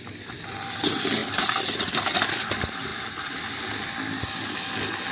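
Battery-powered plastic toy train engines running: small electric motors and plastic gearboxes whirring with a rattling, clicking grind, plus clicks of plastic toys being handled. The grinding grows louder about a second in, then holds steady.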